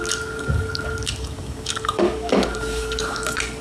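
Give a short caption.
Close wet mouth sounds of eating and licking: irregular soft smacks and clicks.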